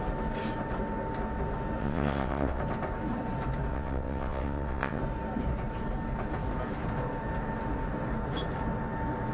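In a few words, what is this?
tram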